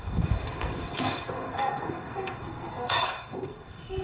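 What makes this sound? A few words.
wagon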